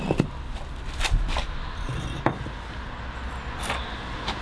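Wind rumbling on the microphone, with a few sharp knocks as a wooden form board is pulled away from the edge of a concrete step.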